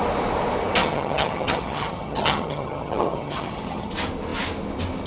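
Inclined elevator's glass sliding doors closing: a string of sharp clicks and clatters from the doors and their mechanism over about four seconds, with a brief rising whine midway, over a steady low hum.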